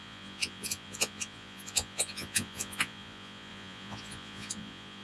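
Computer keyboard typing: quick, irregular keystroke clicks, a dense run in the first half and a few scattered clicks near the end, over a faint steady high tone.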